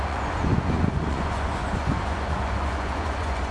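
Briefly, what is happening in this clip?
Pair of Class 67 diesel locomotives running light engine, their two-stroke V12 engines giving a steady low rumble as they approach and pass.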